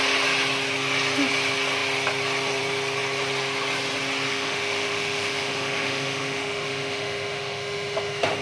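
Onions, tomatoes and masala frying in a non-stick pan: a steady sizzle over a steady low hum, with a run of quick knocks near the end as a spatula stirs against the pan.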